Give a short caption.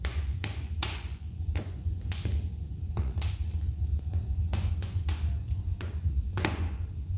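Fire burning in a fireplace, crackling with irregular sharp pops and snaps over a steady low rumble.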